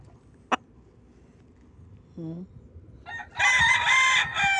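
A rooster crows once, starting about three and a half seconds in: a loud call that holds steady and then drops in pitch at the end. Before it there are only a couple of faint clicks and a short low call.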